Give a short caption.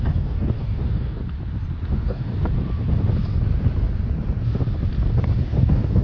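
Airflow buffeting the camera microphone in paraglider flight: a steady, low rumbling wind rush, with a faint wavering whistle now and then.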